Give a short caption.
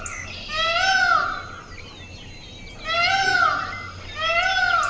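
A series of bird calls.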